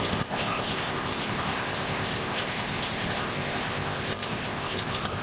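Catamaran's engine running steadily under motor, under an even rushing hiss of wind and water.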